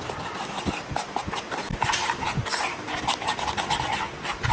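A spoon stirring thick flour-and-water batter in a bowl: repeated wet, squelching scrapes, several strokes a second, with small clicks where the spoon knocks the side.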